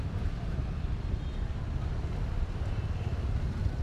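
Steady wind rumble on the microphone of a camera riding along on a bicycle, mixed with road traffic noise.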